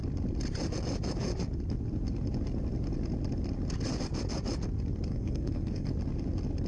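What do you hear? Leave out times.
Lego train's electric motor and plastic wheels running on plastic Lego track, heard close up from on board the train.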